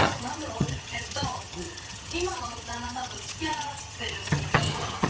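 Okonomiyaki batter sizzling on an electric hot plate, with a few sharp clicks, the loudest near the start and about four and a half seconds in.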